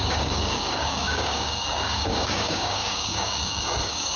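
Insects chirring in a faint, steady, high-pitched drone, with a short thump right at the start.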